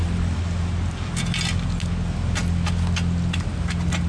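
Metal shovel scraping and clinking through hot coals and ash in a fire pit: a quick cluster of scrapes about one and a half seconds in, then a string of short clinks about three a second, over a steady low rumble.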